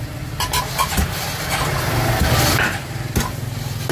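Meat cleaver chopping boiled meat on a wooden chopping board: half a dozen sharp, irregular chops, the loudest three in the second half.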